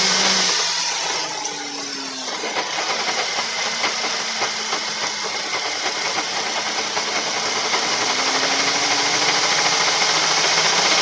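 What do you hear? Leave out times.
Whine from a 2013 Volkswagen Beetle 2.5's front differential and transmission as the drivetrain runs, rising and falling in pitch several times as the speed goes up and down. The noise is the sign of a failing front differential.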